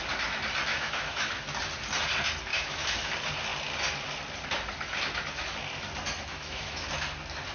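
Garage door opener running a sectional garage door down, a steady mechanical hum with frequent clicks and rattles from the door moving along its tracks. The door closes only while the wall button is held down, the sign of a safety-sensor fault.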